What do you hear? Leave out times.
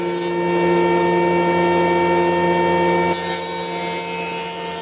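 Jointer running with a steady hum while the edge of a timber window sash is fed across its cutterhead to size it in width. There are two cutting passes.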